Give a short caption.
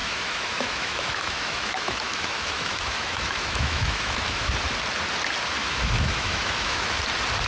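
Steady rain falling on foliage.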